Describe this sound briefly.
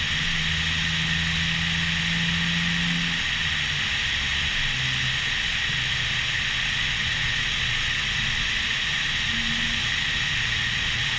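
Porsche 911 Turbo S twin-turbo flat-six running under way.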